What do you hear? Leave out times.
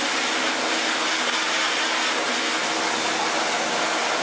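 CPT pressure washer running steadily at 120 bar, its motor and pump humming under the hiss of the water jet spraying onto a motorcycle's frame and rear wheel.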